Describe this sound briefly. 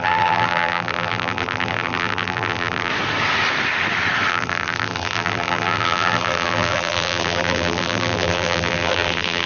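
Racing trucks' diesel engines running hard as a pack of race trucks goes through a bend, a steady low drone under a hiss of engine and tyre noise.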